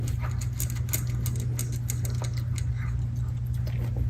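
Siberian husky puppy eating dry kibble from a bowl: quick, irregular crunches and clicks of kibble, over a steady low hum.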